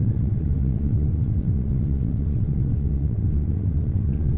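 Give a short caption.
Steady low rumble of an airliner's cabin on its landing approach: engine and airflow noise heard from a window seat.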